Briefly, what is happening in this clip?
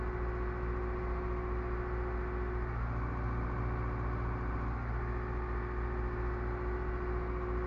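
Zetor Proxima 65 tractor's four-cylinder diesel engine running steadily, with a constant droning tone and no change in speed.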